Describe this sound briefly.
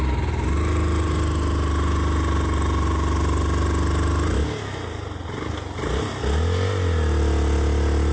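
Engine of the moving road vehicle carrying the recorder, running steadily with its pitch rising and falling as the revs change.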